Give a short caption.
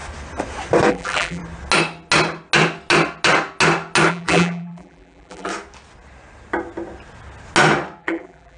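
Hammer striking a steel punch to drive a stuck pin out of the pivot eye of a backhoe thumb, metal on metal. It starts with a quick run of about ten lighter taps.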